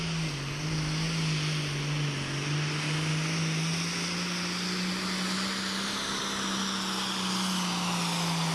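Diesel engine of a Pro Farm class pulling tractor running at full throttle under heavy load as it drags the pulling sled down the track, its note loud and holding nearly steady.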